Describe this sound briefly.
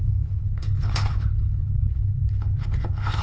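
Hands handling small paper-wrapped toiletry packets and plastic items: several short rustles and scrapes.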